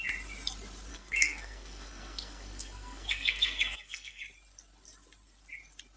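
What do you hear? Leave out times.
Close-up eating sounds: soft clicks and chewing as rice and potato are mixed by hand and eaten, with short chirps of small birds in the background.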